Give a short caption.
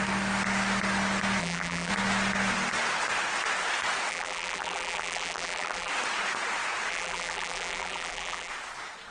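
Audience applauding.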